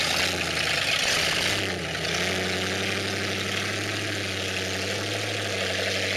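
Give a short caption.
Mud buggy's engine running steadily at low speed as the buggy drives.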